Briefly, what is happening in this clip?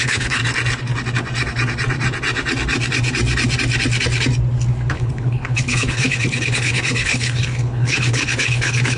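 A small hand tool scraping and rubbing quick, repeated strokes over a water-damaged phone's display assembly, working off the corrosion residue.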